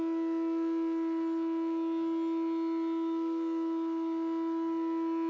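Bansuri, the Indian bamboo transverse flute, holding one long steady note in a raga, with no tabla playing.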